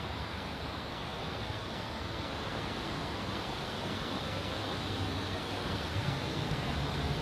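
Steady rushing outdoor noise, with a low hum underneath that grows louder about six seconds in.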